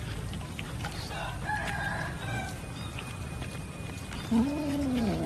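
Rooster crowing: a fainter call about one and a half seconds in, then a louder one near the end that rises and falls away. Faint clicks of cats chewing on chicken run underneath.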